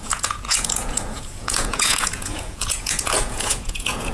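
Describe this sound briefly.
Thin protective plastic film being picked at and peeled off a small plastic clock pendulum piece.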